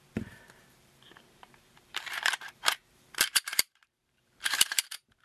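Glock 26 pistol being reassembled by hand: a few faint ticks, then from about two seconds in a run of sharp clicks and short sliding scrapes as the recoil spring assembly is seated and the slide is fitted back onto the frame and worked.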